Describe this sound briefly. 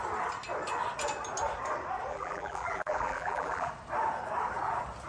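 Several dogs barking and yipping in a continuous din, as from a kennel yard.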